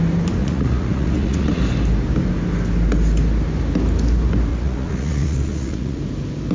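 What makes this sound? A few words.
stylus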